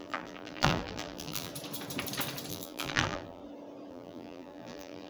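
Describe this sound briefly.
Scattered clicks and knocks of an interior door being handled and shut, with footsteps on carpet.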